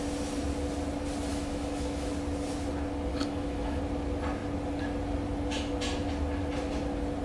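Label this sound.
gas meter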